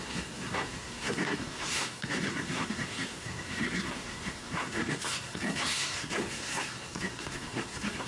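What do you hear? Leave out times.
A pen writing cursive on paper: faint, irregular scratches of the nib, one stroke after another.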